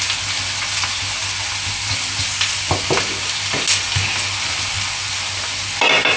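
Chopped onion and garlic sizzling in olive oil in a frying pan, frying gently to soften, while a wooden spatula stirs them. The spatula scrapes and knocks against the pan a few times, loudest in a quick cluster about five and a half seconds in.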